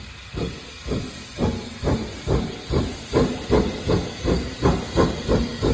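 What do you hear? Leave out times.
Bagnall 0-6-0 saddle-tank steam locomotive working hard as it lifts a loaded freight train away, its chimney exhaust beats quickening and growing louder as it draws closer, over a steady steam hiss.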